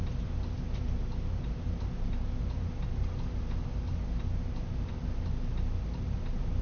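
A bus turn-signal relay ticking steadily and evenly while the stationary 1995 Hino Rainbow bus idles under it with a low steady hum.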